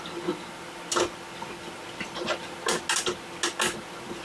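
Small hex key clicking and tapping against screws and the hull wall of a model ship kit: about half a dozen sharp, irregular clicks.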